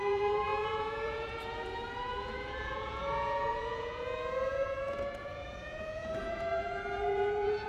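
String quartet playing slow, overlapping upward glissandi: several sustained notes slide gradually higher together, and a fresh low note begins its climb about six seconds in.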